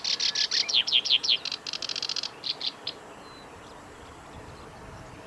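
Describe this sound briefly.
Black-browed reed warbler singing in two bouts of quick, high repeated notes and fast trills.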